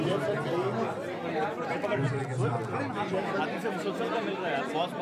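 Many men talking at once in a crowded group, overlapping chatter with no single clear voice.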